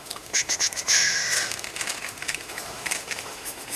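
A small package being handled and opened: scattered clicks and taps, with a dense burst of crinkling and rustling about a second in.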